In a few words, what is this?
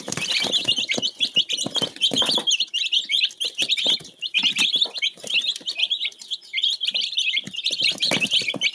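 chick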